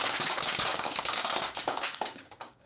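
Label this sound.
crackling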